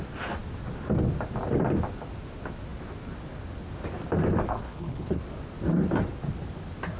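Plastic kayak hull knocking and scraping against a homemade kayak cart and wooden deck boards as it is shoved further up onto the cart: about five short, dull bumps spread over several seconds.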